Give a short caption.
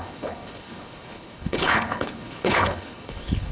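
A handful of separate sharp knocks and clunks of wood and metal, some with a short ring, as the ash log is handled and set on the sawmill bed.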